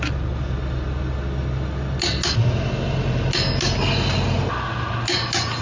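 A wrench working the lug nuts of a wheel gives three pairs of sharp metallic clicks, a little over a second apart, over a steady low hum.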